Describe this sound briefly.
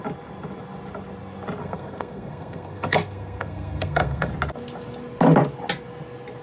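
Irregular clicks, taps and knocks of chrome lugs and a snare-drum shell being handled and turned on a stone worktop.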